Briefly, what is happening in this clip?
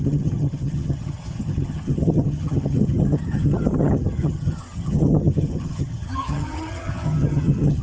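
Water gushing from a pipe into a fiberglass tank, with wind buffeting the microphone in uneven gusts.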